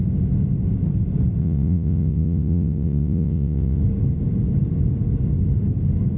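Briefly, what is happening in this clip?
Steady cabin roar of a Boeing 737-800 on approach, heard from a window seat beside the wing: its CFM56-7B turbofan engines and the airflow, with a low steady hum under the roar.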